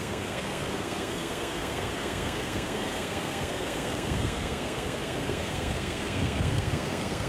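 Steady rushing of river rapids. Gusts of wind rumble on the microphone in the second half.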